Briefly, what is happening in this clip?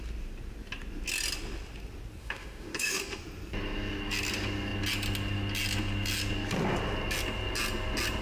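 Ratchet wrench with a 6 mm hex bit clicking as it backs out the clamp bolt on a motorcycle's stock exhaust silencer. First a few separate clicks.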